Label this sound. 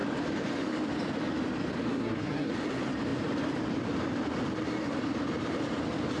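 freight train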